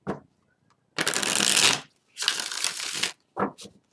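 A deck of tarot cards being shuffled by hand: two longer runs of rapid card flutter, the first the loudest, with brief card noises just before and near the end.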